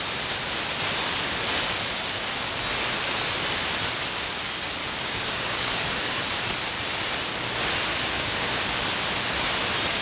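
Shortwave receiver (SDRplay RSPdx) tuned to 6185 kHz in the 49-meter band, giving steady static and hiss: the station there is too weak to make out any program.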